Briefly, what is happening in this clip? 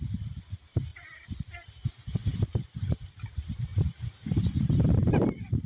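Microphone buffeting.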